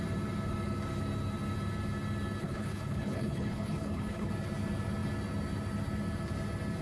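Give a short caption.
Steady drone of an aircraft in flight, heard from inside the cabin, with several unchanging engine tones over a low rumble.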